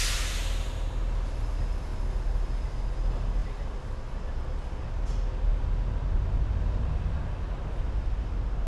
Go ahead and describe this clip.
Soundscapes > Urban
SEA Airport: International Arrivals
Approaching the international arrivals pickup area at the Seattle-Tacoma International Airport (SeaTac). Recorded on Zoom F3 with stereo SO.1 omni mics clipped to open moon roof of car. Can hear ambient airport sounds of planes, cars, birds, and people talking.
field-recording, urban, airport, ambient